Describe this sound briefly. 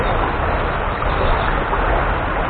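A small river running, a steady rushing hiss of water over a shallow riffle.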